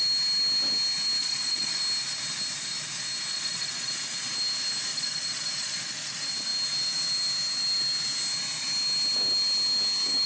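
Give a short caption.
Learjet 25's number one engine, a General Electric CJ610 turbojet, running steadily on the ground: a loud, steady high-pitched whine over a hiss.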